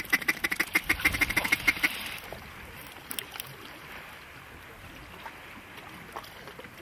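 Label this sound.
duck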